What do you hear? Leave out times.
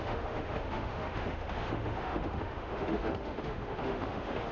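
Off-road vehicle driving on a dirt track, its engine and tyre rumble mixed with a steady rush of wind buffeting the microphone.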